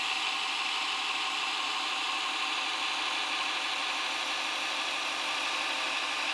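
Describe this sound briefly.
Belt grinder grinding the bevel of a steel knife blade held against the running abrasive belt: a steady, loud hiss of abrasive on steel, throwing sparks.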